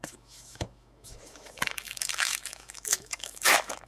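Baseball trading cards being shuffled and handled, card stock rustling and sliding against card stock in short scattered bursts, with the loudest rustle a little before the end.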